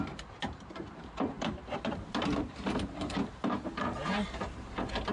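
Irregular clicks, knocks and rattles of a replacement window regulator, its cables and plastic sliders, knocking against the bare inner door shell as it is worked into place through the door openings.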